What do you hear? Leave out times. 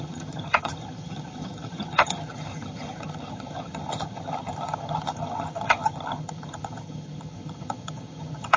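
Metal clinks and sharp knocks from hand-reassembling a cast-iron bench vise: its screw and sliding bar handle being fitted and moved.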